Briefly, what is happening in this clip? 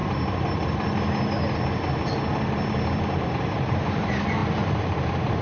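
Cummins ISL9 diesel engine of a NABI 40-SFW transit bus, heard from on board, running at a steady, unchanging speed.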